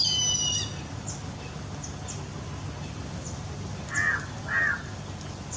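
Gulls calling: a high, thin squeal lasting about half a second near the start, then two harsh calls in quick succession about three and a half seconds in, with faint short cries scattered between, over a steady low hum.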